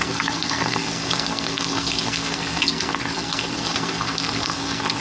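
Eggs frying in hot oil in a pan: a steady sizzle with scattered crackling pops, over a low steady hum.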